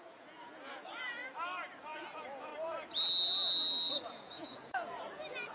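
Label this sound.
whistle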